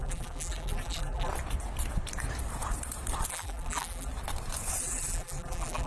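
Close-miked eating sounds: a person chewing, then biting into a glazed piece of meat, with many sharp clicks throughout.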